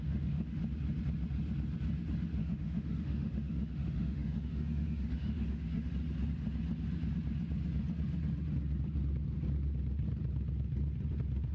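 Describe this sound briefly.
Yamaha V-MAX 1700's 1,679 cc V4 engine running through a Voodoo Race Slip-On aftermarket exhaust, a steady deep rumble.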